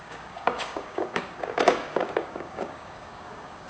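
A few light clicks and taps of plastic over the first three seconds as a rear reflector is clipped into a plastic bumper cover.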